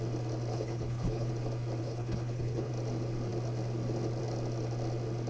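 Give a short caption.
A UGREEN DXP4800 Plus NAS running under load, its four 10TB enterprise-class hard drives active during a large data transfer. It gives a steady hum and fan noise.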